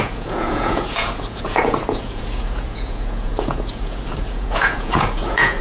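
Wooden puzzle-box parts being handled, a scattering of light clicks and taps of wood on wood at irregular intervals, with several close together in the last couple of seconds.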